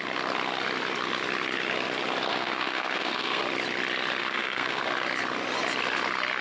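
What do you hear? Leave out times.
North American P-51D Mustang's Packard Merlin V-12 engine and propeller running as the fighter rolls along the runway, growing gradually louder.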